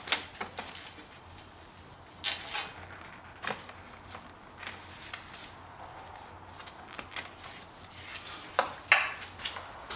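Scattered clicks and rustling as plastic wiring connectors for the bumper's KC lights and fog lights are handled and unplugged. The two loudest sharp clicks come close together about eight and a half seconds in.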